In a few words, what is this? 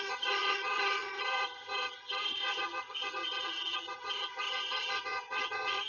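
car horn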